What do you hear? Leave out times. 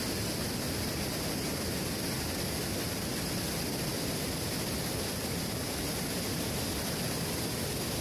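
Steady rushing of river water, an even, unbroken noise with no change in level.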